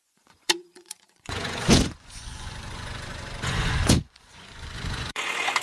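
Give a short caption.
A car tyre rolling over and crushing things on asphalt.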